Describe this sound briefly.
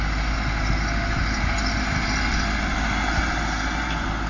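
Massey Ferguson tractor's diesel engine running steadily under load while pulling a disc harrow through the soil.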